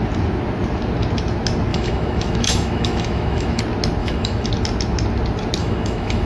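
Plastic parts and ratcheting joints of a transforming robot action figure creaking and clicking as the legs are handled and set into place, with one sharper click about two and a half seconds in, over a steady low background hum.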